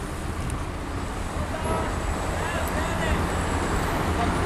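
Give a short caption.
Outdoor road traffic: a steady wash of cars passing, with indistinct voices in the background.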